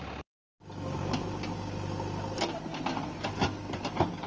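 JCB 3DX backhoe loader's diesel engine running steadily, with several sharp knocks and clatters as the backhoe bucket digs into stony earth. The sound cuts out for a moment about half a second in.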